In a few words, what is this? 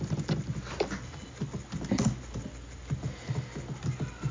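tapping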